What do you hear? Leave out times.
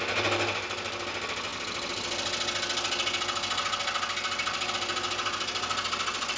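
Scroll saw running, its blade cutting through a block of very hard plum wood.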